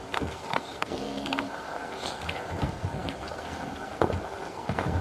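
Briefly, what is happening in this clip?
English bulldog puppies playing: irregular light knocks, scrabbling and scuffles as their paws hit the ground and a corrugated kennel roof, over a steady outdoor hiss.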